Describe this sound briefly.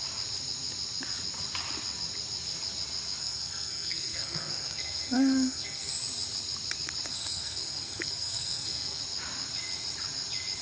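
Steady chorus of insects, a continuous high buzz. A few short, falling voice-like calls cut across it.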